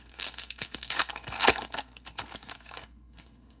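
Foil wrapper of a 2024 Bowman baseball card pack being torn open and crinkled by hand, a dense run of crackles and rips over about three seconds that stops shortly before the end.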